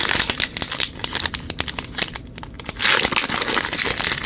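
Foil wrappers of Upper Deck Signature Stars trading-card packs crinkling as they are handled and torn open, with a louder burst of crinkling about three seconds in.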